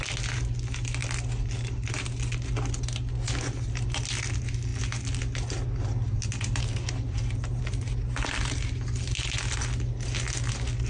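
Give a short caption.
Dyed gym chalk block broken and crushed by hand: dry crunching and crumbling throughout, with a few louder cracks as chunks snap.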